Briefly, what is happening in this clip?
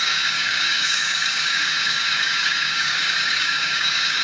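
Heavy Kenworth gin pole trucks' diesel engines running steadily as they winch a drawworks up onto the rig, with a constant high whine over the engine noise.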